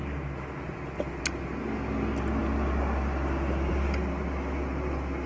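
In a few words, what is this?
motor drone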